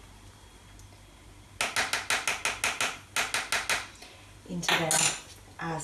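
Small clicks from handling a sesame oil bottle over a glass bowl, most likely its cap being twisted open: a quick, even run of about six clicks a second with a short break, then a brief louder scuffling noise near the end.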